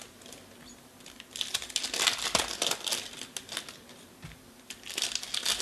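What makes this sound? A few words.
card pack wrapper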